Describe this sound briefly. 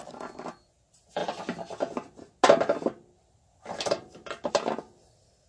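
Hard toy animal figures being handled, tapping and clattering against a hard surface and against each other in irregular clusters of clicks.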